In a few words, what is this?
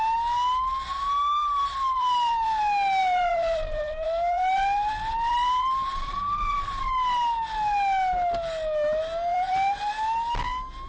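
siren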